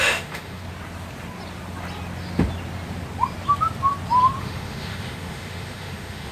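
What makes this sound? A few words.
cordless drill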